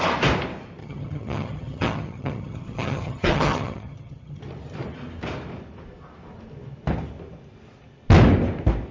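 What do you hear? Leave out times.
Boston Dynamics Atlas humanoid robot's feet striking plywood platforms and scaffold boards as it runs and jumps: a string of uneven thuds and slams.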